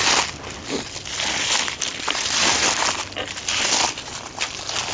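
Boot footsteps crunching through ice-crusted snow and frozen dry leaves, a loud crunch with each step of walking. The icy crust left by an ice storm makes every step noisy.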